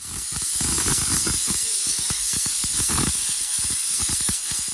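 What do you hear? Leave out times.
Pressure cooker whistle blowing: steam venting at full pressure in a loud, continuous hiss, with a fast sputtering rattle underneath.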